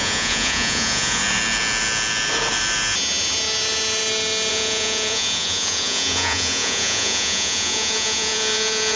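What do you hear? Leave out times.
DragonHawk Mast Archer wireless rotary tattoo machine running with a steady hum as it lines fake skin, set to 8.2 volts, a speed the tattooist judges nice by its feel and sound.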